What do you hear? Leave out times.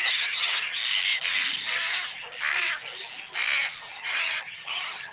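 A large mixed flock of waterbirds calling together: a dense, continuous chorus of many overlapping calls, some sweeping quickly in pitch.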